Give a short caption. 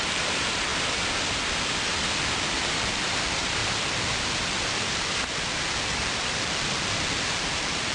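Waterfall.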